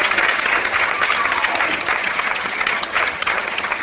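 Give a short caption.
Audience applauding.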